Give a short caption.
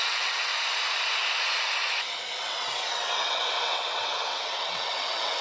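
Steady static hiss from a Sony Watchman pocket TV's speaker, the set picking up no clear signal.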